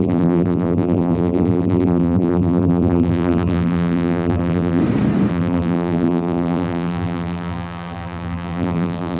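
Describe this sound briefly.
Wind buffeting the microphone of a camera carried on a moving bicycle, a loud, steady low rumble mixed with tyre-on-asphalt noise.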